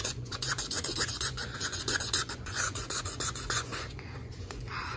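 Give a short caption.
A felt-tip marker scribbling back and forth on paper in a run of quick, scratchy strokes.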